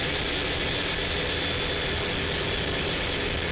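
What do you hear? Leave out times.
Can-Am Maverick X3 side-by-side's turbocharged three-cylinder engine running at a steady cruise, with tyre noise from the gravel road.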